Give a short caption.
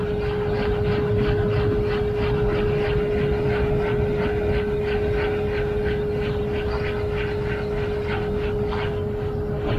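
Spinning fishing reel being cranked to retrieve a lure.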